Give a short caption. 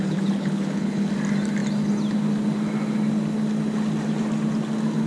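Electric trolling motor humming steadily as the boat creeps along, over a light hiss of wind and water.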